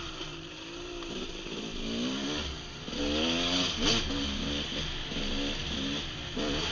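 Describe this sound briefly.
Dirt bike engine revving hard and easing off in quick swings while riding a trail.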